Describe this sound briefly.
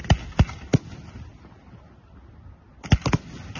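Aerial firework shells bursting.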